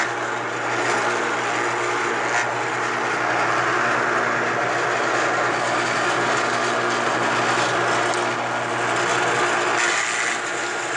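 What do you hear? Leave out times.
Forage chopper (picadeira) running steadily while cassava branches and leaves are fed into its hopper, the motor hum mixed with the noise of stems and leaves being shredded.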